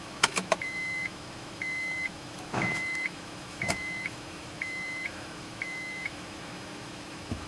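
A 2006 Honda MR-V's dashboard warning chime beeping six times, about once a second, as the ignition is switched on; a few faint clicks of the ignition key come just before the beeps.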